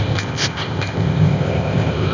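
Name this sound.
vehicle engine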